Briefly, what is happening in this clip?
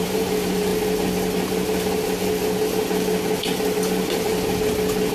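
A steady hum with a constant tone underneath, and scattered faint clicks and squishes of a person chewing food.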